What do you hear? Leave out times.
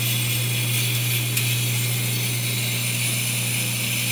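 Automated glass-vial handling line running: a vibratory bowl feeder hums steadily while glass micro vials rattle and clink along its track.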